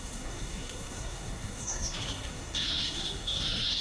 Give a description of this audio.
Soundclip capturing bordsongs, birds flying over on the edge of forest. Moisture retained by trees condensates and drips down on fallen leaves. Cold, little bit windy morning at Veporské vrchy mountain range in central Slovakia.